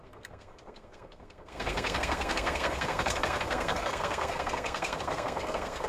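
Anchor windlass hauling in the anchor chain: it starts abruptly about one and a half seconds in and runs steadily with a rapid clattering of chain.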